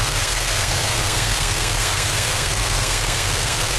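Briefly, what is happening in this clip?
A run of white-noise tracks.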